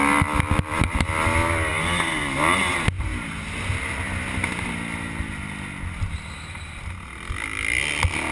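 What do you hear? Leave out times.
Motocross bike engine revving up and down as the rider works the throttle around a dirt track, heard from a helmet camera, with wind noise over the microphone and a few sharp knocks.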